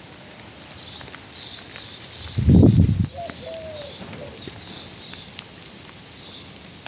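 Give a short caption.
Birds calling.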